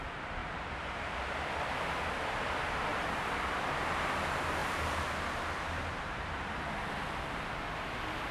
under a railroad flyover over Hetmanska str.
14 November 2010, 11:47